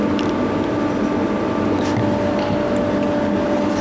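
Two small sharp clicks, about two and three and a half seconds in, as tools and parts touch the floppy drive's circuit board during hand soldering, over a steady electrical hum.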